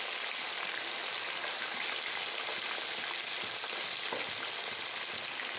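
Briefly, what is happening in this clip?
Marinated rohu fish steaks sizzling as they shallow-fry in hot oil in a kadhai: a steady frying hiss, with a few light clicks of the spatula against the pan as pieces are added and moved.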